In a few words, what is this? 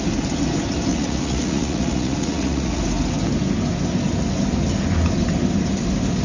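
grill sizzle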